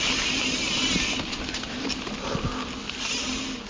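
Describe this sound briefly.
Ibis Ripmo v2 full-suspension mountain bike riding a dirt and rocky singletrack: tyres rolling on dirt and gravel with frequent knocks and rattles as it goes over stones, and stretches of brighter rattle that come and go.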